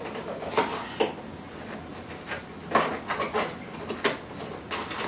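Unboxing sounds from a new GoPro camera box: packaging and accessories handled on a table, giving irregular light clicks and rustles.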